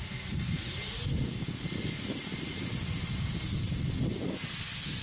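Norfolk and Western 611 steam locomotive passing with a passenger train: a steady hiss of steam over a low, uneven rumble. The hiss gets louder near the end.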